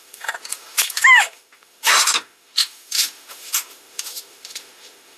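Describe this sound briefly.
Kitchen handling sounds: a series of short taps and clicks from a knife, bacon slices and a tin of sweet corn on a wooden cutting board and metal pan, with corn kernels dropping onto the board.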